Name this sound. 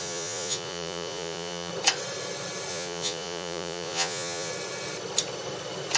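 medical laser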